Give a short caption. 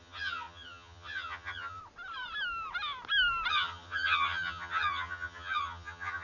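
A dense chorus of sea ducks calling out on the open sea.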